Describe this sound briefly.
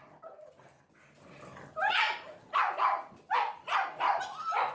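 Pug barking in short, sharp barks.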